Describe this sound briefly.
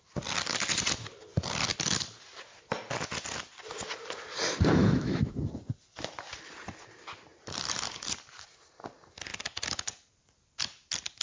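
Pages of a softcover textbook being flipped and riffled fast: quick papery flutters and snaps in irregular bursts, with short gaps between.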